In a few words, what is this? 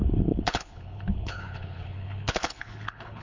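suppressed rifle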